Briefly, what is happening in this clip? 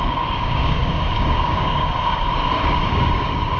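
Wind rushing over the microphone during a fast downhill run.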